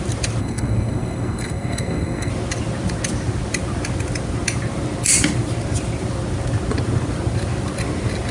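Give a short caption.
Scissors snipping through leather while trimming a curved edge: faint, scattered small cuts.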